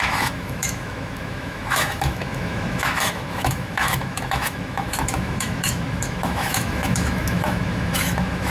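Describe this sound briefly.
A kitchen knife cutting peeled tomatoes inside a stainless-steel pot.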